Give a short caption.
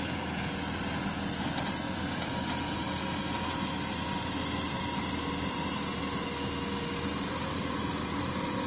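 Diesel engine of a JCB 3C backhoe loader running steadily while it digs.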